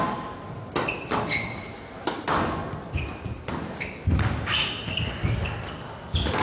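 A squash rally: the ball struck hard by rackets and smacking off the court walls in a quick run of sharp cracks and a few heavier thuds, with short high squeaks of sports shoes on the court floor between the hits.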